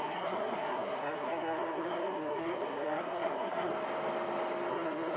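Heavy machinery running steadily, a constant drone with a steady two-note hum on top.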